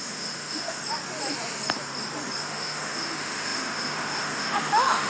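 Crickets chirping steadily, about three chirps a second. Behind them are faint wavering calls that grow louder near the end, and there is a single click about one and a half seconds in.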